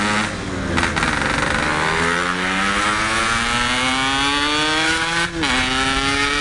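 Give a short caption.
Yamaha RX-King's 135 cc two-stroke single, through a stock-style Packing Power exhaust, accelerating through the gears.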